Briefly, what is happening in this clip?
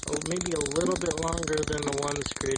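High-voltage sparks snapping in a fast, crackling stream from the output of a Cockcroft-Walton voltage multiplier fed by a 7.5 kV neon sign transformer.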